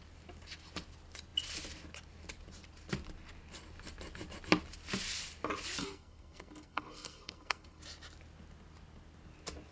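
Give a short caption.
Paper and card being handled and rubbed down flat by hand: scattered short rustles, taps and rubbing strokes.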